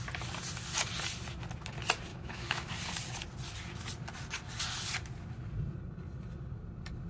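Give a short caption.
Paper pages and cardstock tags of a handmade junk journal rustling and sliding as hands turn and handle them, coming and going in short bursts with a few sharp taps.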